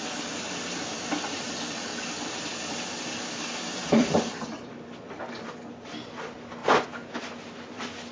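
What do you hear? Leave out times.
Kitchen tap running into a sink as hands are washed.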